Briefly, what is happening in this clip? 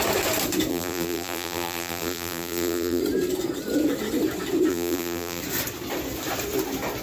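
A flock of homing pigeons cooing, many birds overlapping in a steady low murmur.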